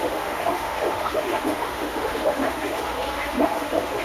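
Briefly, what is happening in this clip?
Aquarium sponge filter running, with a steady bubbling and gurgling of water made of many small pops.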